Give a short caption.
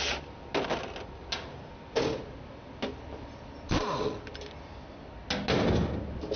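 A series of short, irregular bursts from a cordless impact driver backing out the screws of the generator alternator's sheet-metal cover, mixed with metallic clanks and rattles as the perforated panel is handled.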